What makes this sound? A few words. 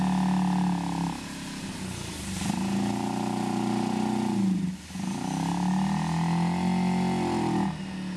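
motorcycle engine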